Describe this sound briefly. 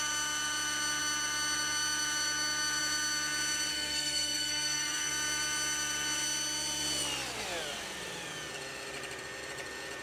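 Radio-control model helicopter's motor and rotors running with a steady, high-pitched whine.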